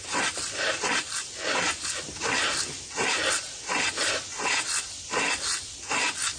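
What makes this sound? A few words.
rake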